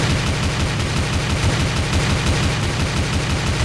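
Automatic gunfire: a loud, rapid, unbroken volley of shots, many a second.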